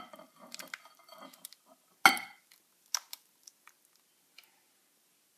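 Thick, creamy tomato and cashew sauce squelching and plopping as it is poured onto spaghetti in a glass bowl, with a sharp clink of dishware a little over one and a half seconds in and a few lighter taps after.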